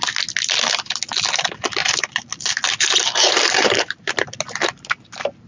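Foil wrapper of a trading-card pack crinkling and tearing as it is pulled open by hand, dense for about four seconds, then a few lighter crinkles and clicks as the cards come out.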